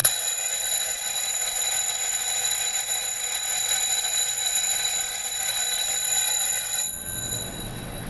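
AcuRite 15604 twin-bell wind-up alarm clock ringing very loud, its small hammer rapidly striking the two metal bells to give a steady high-pitched ring. It starts suddenly and cuts off about seven seconds in as the alarm is shut off, leaving a brief ring-out.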